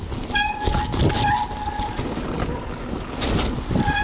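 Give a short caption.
Mountain bike riding fast down a dirt forest trail: tyres rolling over the ground, the bike rattling over bumps and wind rushing over the microphone.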